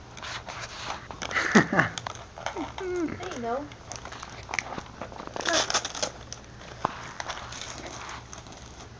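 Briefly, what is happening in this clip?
Gift-wrapping paper crinkling and rustling in small, uneven bursts, with an occasional tear, as small hands grab and pull at wrapped boxes. Short vocal sounds come and go in between.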